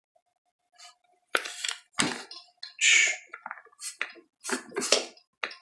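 The folding-stock hinge and B5 Systems Bravo polymer stock of a SIG Sauer MCX Spear LT carbine being worked by hand toward the folded position: a string of light clicks and knocks with a short scrape about three seconds in, starting after a quiet first second and a half.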